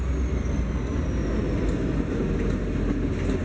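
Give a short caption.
CSX local freight train, an EMD GP40-2 diesel locomotive with a road slug, approaching with a steady low rumble.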